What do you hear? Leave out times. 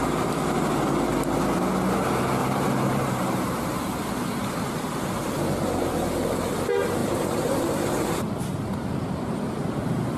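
Large diesel coaches moving in traffic, engines running over road noise with short horn toots.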